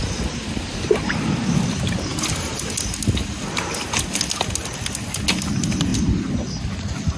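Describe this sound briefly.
A wet nylon cast net being handled and picked through by hand to free the catch, with scattered sharp clicks and rustles over a low rumble.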